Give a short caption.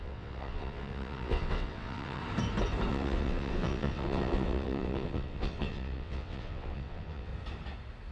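A bird calling in short series of three or four over a quiet background.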